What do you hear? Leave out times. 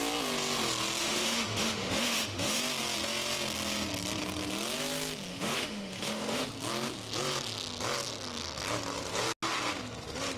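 Monster truck engines revving hard as the trucks drive the course, the pitch rising and falling over and over above a heavy roar.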